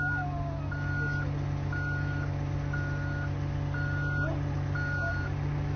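A heavy machine's backup alarm beeping steadily, one half-second beep about every second, over the constant drone of its engine running.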